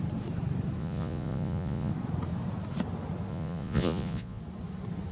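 Steady low engine drone, with a few sharp clicks or taps, the loudest about four seconds in, after which the drone eases.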